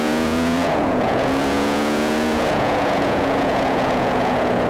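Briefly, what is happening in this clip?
KTM 250 EXC-F single-cylinder four-stroke dirt bike engine, freshly rebuilt top end on its first ride, idling with a couple of throttle blips.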